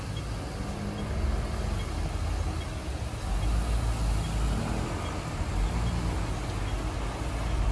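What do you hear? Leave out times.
City street traffic with buses and cars running past on a wet road, a steady low engine rumble throughout.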